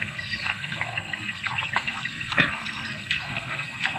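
Wild whistling ducks calling: scattered short, high whistles that bend up and down, over a steady fast chirping.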